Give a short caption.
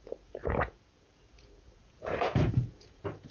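A sip of tea from a glass mug.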